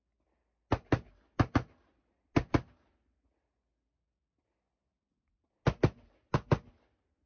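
Gunshots fired in quick pairs (double taps): three pairs in about two seconds, then after a pause of about three seconds two more pairs.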